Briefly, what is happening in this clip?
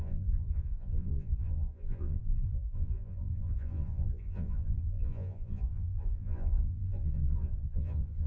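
Water lapping and slapping against the aluminum hull of a boat sitting on the river, irregular and sloshing, over a steady low rumble of wind on the microphone.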